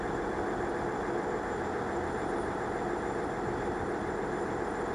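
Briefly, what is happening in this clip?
Class 450 Siemens Desiro electric multiple unit pulling in along the platform.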